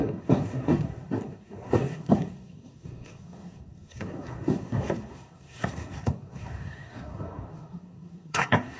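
A large kitchen knife sawing down through a tall cheeseburger on a wooden cutting board: short strokes about two a second at first, then sparser, with a sharper, brighter scrape about eight and a half seconds in as the knife comes out.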